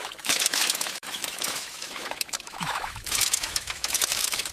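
Legs wading through shallow muddy water, splashing and sloshing in several bursts, the longest about half a second in and more from about three seconds in.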